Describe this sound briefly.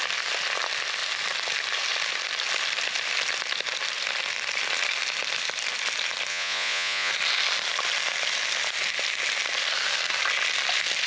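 Short ribs sizzling loudly in a hot cast iron pan over a campfire, a steady dense frying hiss.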